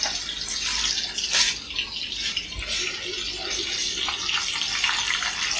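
Straw mushrooms frying in a pan of hot oil: a low, steady sizzle, with a few faint clicks.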